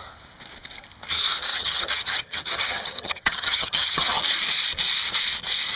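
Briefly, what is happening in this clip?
Painted wooden siding being sanded by hand: irregular rasping strokes.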